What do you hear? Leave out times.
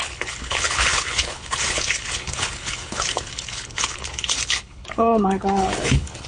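A plastic bubble-wrap package being handled and pulled open.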